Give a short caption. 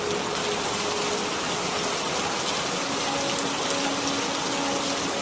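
Steady heavy rain falling, a dense even hiss. Faint long-held low notes come and go underneath it.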